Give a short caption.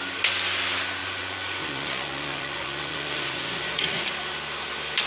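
Sliding table saw with dust extraction running as it rips beech slats, a steady whirring hiss.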